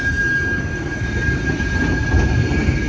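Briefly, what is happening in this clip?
Freight wagons rolling past at close range: a steady rumble of steel wheels on the rails.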